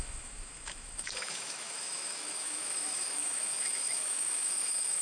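Steady high-pitched shrill of an insect chorus, growing stronger about a second in, with a couple of faint clicks around then.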